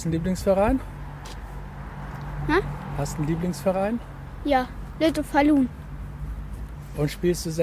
zarrentin - auf dem bolzplatz
Produktion: Deutschlandradio Kultur/Norddeutscher Rundfunk 2009
Zarrentin, Germany, 8 August